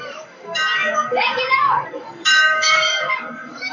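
Hanging temple bell struck twice, about a second in and again about two and a half seconds in, the second strike louder, each ringing on and fading over crowd chatter.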